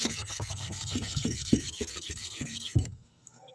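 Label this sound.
sanding stone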